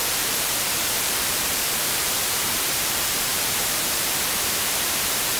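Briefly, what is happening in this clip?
Loud, steady hiss of white noise from an RTL-SDR receiver's FM demodulator tuned near 98.5 MHz, with no station audio coming through.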